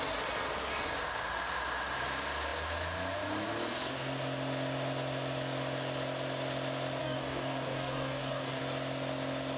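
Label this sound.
truck engine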